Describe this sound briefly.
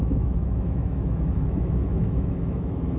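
A passing train rumbling, a loud, steady rumble.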